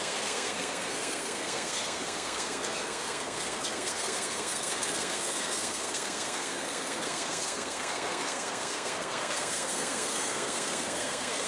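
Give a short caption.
Freight train rolling past at close range, its empty centerbeam lumber flatcars and boxcars making a steady, loud noise of wheels on rail.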